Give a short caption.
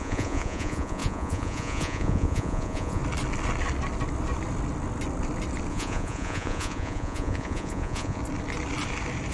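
Steady road and wind rumble on a rider's microphone while riding along a road in traffic, with frequent short clicks and knocks.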